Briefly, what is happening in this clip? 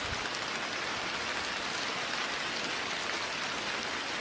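Steady rain: an even hiss with a faint patter of drops.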